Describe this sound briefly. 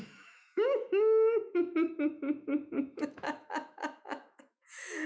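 A woman laughing.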